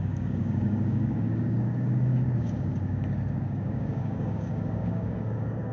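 A vehicle engine running with a steady low drone, growing louder to about two seconds in and then easing off.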